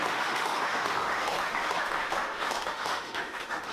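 Audience applauding: a steady round of clapping that begins to thin out near the end.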